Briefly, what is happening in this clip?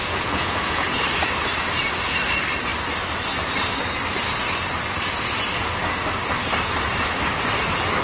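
Freight train's tank cars and covered hoppers rolling past on the rails: a steady rumble and rattle of wheels on track.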